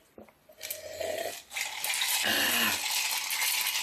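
A person gulping down a drink from a glass, then a long breathy exhale with a short voiced 'ahh' about two and a half seconds in, after swallowing mouthfuls of spicy food.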